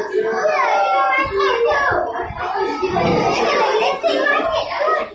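Many children talking at once: overlapping classroom chatter, with several voices running together and none standing out.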